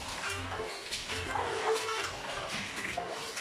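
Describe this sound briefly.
Footsteps splashing irregularly through shallow water on a tunnel floor.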